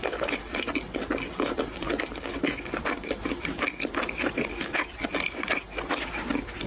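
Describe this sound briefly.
Close-miked chewing: a dense, irregular run of wet clicks and crackles from a person's mouth working a mouthful of food.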